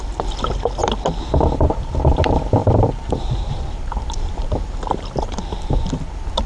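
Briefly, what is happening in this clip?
Water poured from a plastic bottle over raw crappie fillets on a wooden cutting board, splashing and trickling in short spells as the wet fillets are rubbed clean by hand. Scattered clicks and knocks of handling come through between the pours.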